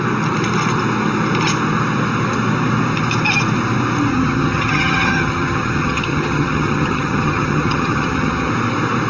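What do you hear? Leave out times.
A cat chattering at something it is watching.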